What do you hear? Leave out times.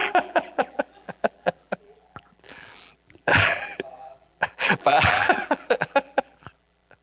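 Indistinct voices and short vocal sounds from people in the room, in several brief bursts, with scattered clicks between them.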